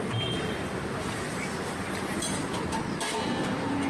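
Steady background street noise with a dull knock just after the start. About three seconds in comes a louder, ringing metal clank of a utensil striking a dosa griddle.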